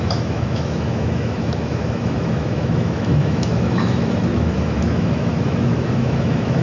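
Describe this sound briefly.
A steady low rumble, with a few light clicks from hands fitting parts around a scooter engine's carburettor.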